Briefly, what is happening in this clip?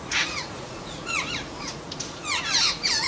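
Birds calling: a busy, continuous run of short, harsh chirps and calls, many of them quick pitch sweeps, overlapping from several birds.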